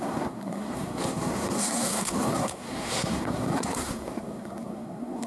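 Footsteps crunching through snow at a walking pace, with a few sharp clicks.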